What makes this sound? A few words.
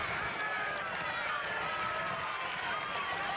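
crowd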